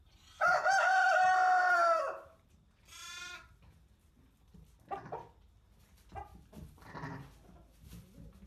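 Farm animal calls: a long, loud pitched call that falls away at its end, then a shorter, quavering sheep bleat, followed by softer scattered calls and shuffling.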